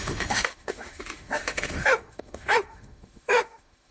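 A dog barking at a skateboard: about four sharp barks, spaced under a second apart, after a brief low rumble at the start.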